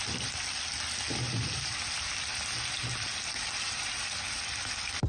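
Shrimp, asparagus and garlic sizzling in a frying pan: a steady frying hiss with a few sharp pops, which cuts off abruptly near the end.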